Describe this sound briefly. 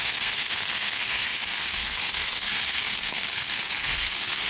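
Sausages sizzling in a ridged cast-iron grill pan: a steady, high frying hiss with a few faint pops.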